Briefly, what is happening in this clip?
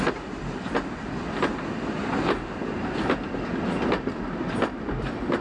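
Avonside saddle tank steam locomotive approaching with a train of vintage six-wheel coaches, its noise building steadily as it nears. After the engine has gone by.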